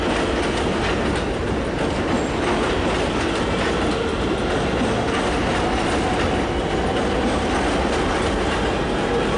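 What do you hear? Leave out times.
R160 subway train running on elevated track: steady wheel-on-rail noise with faint clicks and a thin steady whine.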